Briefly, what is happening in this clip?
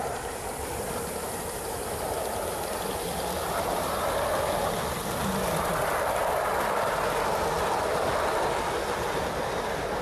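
Aster gauge 1 live steam model of a Bavarian S 2/6 running on garden-railway track, its wheels rolling on the rails with the exhaust steam.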